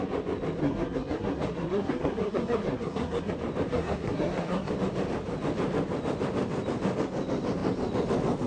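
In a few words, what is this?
steam locomotive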